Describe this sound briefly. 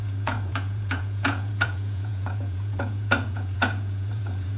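Beaten egg sizzling as it hits a hot frying pan of fried masala.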